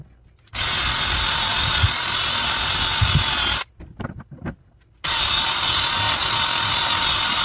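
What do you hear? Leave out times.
Cordless drill spinning a wire wheel brush against a cast copper coin clamped in a bench vise, scrubbing the scale off its face.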